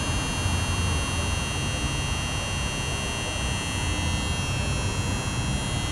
Mid-Town Belvedere, Baltimore, MD, USA - Lamp Post Buzzing
The sound of a buzzing lamp post, as well as traffic and a helicopter flying overhead. Recorded with the onboard Zoom H4n Microphones